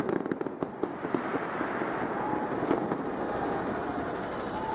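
Last fireworks of a display crackling and popping in quick succession for about a second and a half, with one more pop near three seconds. After that a steady wash of crowd noise with a few short whistles as the show ends.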